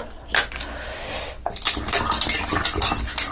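A plastic water bottle is twisted open with a few clicks. Then, from about one and a half seconds in, water is poured from it into a bowl of ice cubes, splashing with a dense run of small clicks.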